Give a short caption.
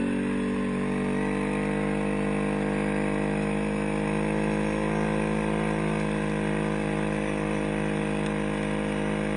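ATV engine running under way on a quad fitted with snow tracks, a steady drone.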